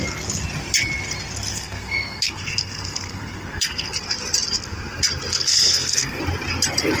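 Steel fork tines striking and raking through crushed stone aggregate, a sharp clink about every second and a half, with loose stones rattling between the strokes.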